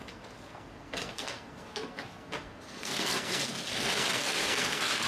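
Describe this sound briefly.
A few light paper handling clicks and taps.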